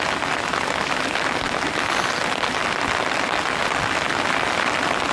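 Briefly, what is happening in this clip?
Heavy rain pouring down steadily, a dense, even patter of drops.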